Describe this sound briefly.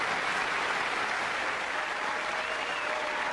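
Studio audience applauding steadily.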